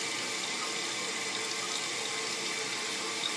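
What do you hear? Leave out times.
Toilet tank refilling through a newly installed fill valve: a steady hiss of water rushing through the valve, with the refill hose spraying into the overflow tube.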